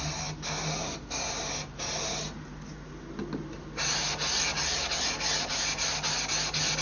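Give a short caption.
A steel edge tool's bevel rubbed back and forth by hand on the coarse (about 1000 grit) side of a wet natural water stone.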